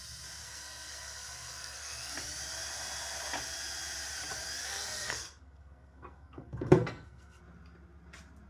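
Cordless drill running, boring a bolt hole through a plastic kayak paddle blade; the motor's pitch wavers under load for about five seconds, then it stops suddenly. About a second and a half later, a few light clicks and one sharp knock, the loudest sound.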